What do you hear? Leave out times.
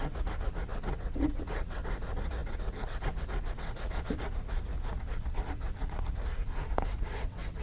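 A knife sawing back and forth through an Umaibou, a brittle puffed corn stick, in a fast, even run of short strokes while cutting it into round slices.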